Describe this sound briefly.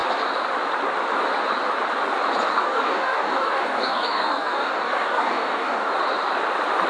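River water rushing steadily over a shallow, rippling stretch, with short high bird chirps scattered through it.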